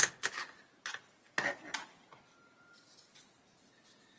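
A small clamp being worked onto a plastic model hull: a quick run of sharp clicks and rasps over the first two seconds or so.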